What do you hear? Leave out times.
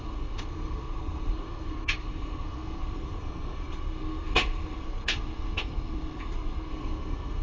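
Laddomat charging unit's circulation pump running with a steady hum, while sharp ticks sound at irregular moments, about a dozen in all.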